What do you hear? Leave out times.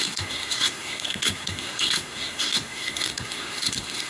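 HX Outdoors AK-47 fixed-blade knife, with a 440C stainless steel blade, shaving curls down a dry stick to make a feather stick.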